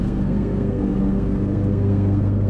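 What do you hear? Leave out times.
Cub Cadet riding mower's engine running steadily at working speed while cutting pasture grass, with a low even drone that barely changes.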